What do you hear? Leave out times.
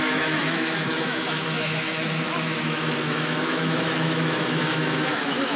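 Large multirotor spraying drone hovering.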